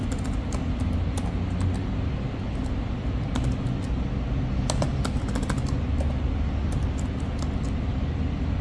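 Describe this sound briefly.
Laptop keyboard being typed on: scattered, irregular key clicks over a steady low hum.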